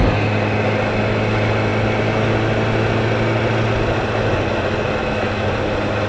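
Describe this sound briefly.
Kawasaki Ninja ZX-6R 636 inline-four engine running at low speed.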